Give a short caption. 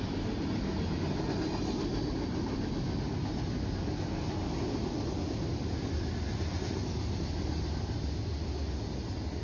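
Freight train cars rolling past close by, a steady, loud rumble of steel wheels on the rails with some clickety-clack over the rail joints.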